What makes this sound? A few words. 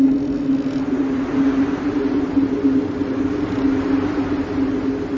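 drone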